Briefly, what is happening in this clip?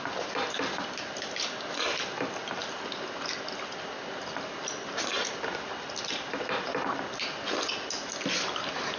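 Close-miked eating sounds: chewing and scattered short, wet mouth smacks and clicks as two people eat rice and oxtail kare-kare by hand and lick their fingers.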